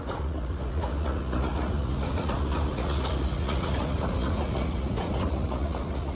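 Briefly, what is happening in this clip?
Double-headed Class 68 diesel-electric locomotives with a freight train approaching: a low diesel engine note first, stepping in pitch.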